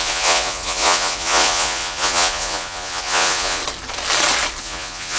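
Clear plastic wrapping crinkling and crackling as hands pull it open around a bundle of bagged diamond-painting drills, with a louder crackle about four seconds in.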